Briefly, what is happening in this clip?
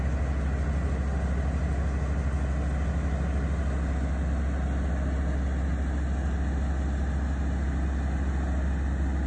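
A heavy engine idling with a steady low drone that does not change.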